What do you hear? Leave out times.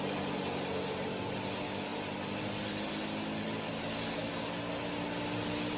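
Small electric motor of a miniature model thresher running steadily while threshing wheat, a whine that wavers and dips in pitch a few times over a hiss of chaff being thrown out.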